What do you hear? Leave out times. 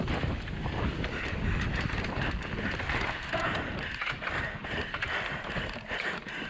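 Mountain bike descending a rough forest trail at race speed, heard from a camera mounted on the rider or bike: wind rush on the microphone over a constant rattle of tyres on dirt and rock, with many sharp knocks from impacts.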